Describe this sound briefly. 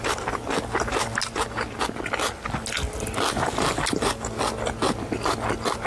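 A person eating close to the microphone with chopsticks from a cup: a steady run of chewing and small clicks and scrapes.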